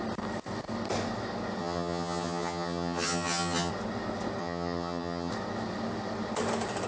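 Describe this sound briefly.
A steady hum of kitchen machinery, with a few short knocks and clatters of handling.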